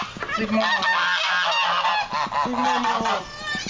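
A flock of domestic geese honking, many calls overlapping one another with little pause.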